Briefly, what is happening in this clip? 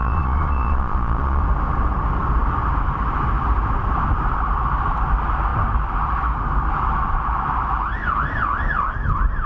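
Emergency vehicle siren in a fast warbling yelp.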